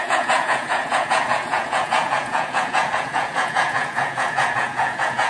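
Model steam locomotive hauling a coal train, with a steady, rhythmic chuffing exhaust beat that eases slightly in loudness as it draws away.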